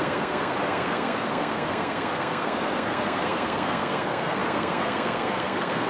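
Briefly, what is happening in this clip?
Mountain stream rushing steadily.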